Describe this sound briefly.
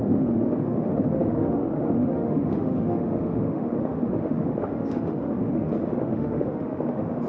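Heavy rain falling steadily: an even, low rushing with scattered sharp ticks of drops.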